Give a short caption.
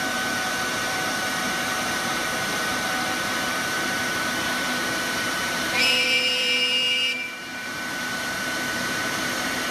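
CNC router spindle cutting a SIP panel, with its dust extraction running: a steady machine whine with a high tone held throughout.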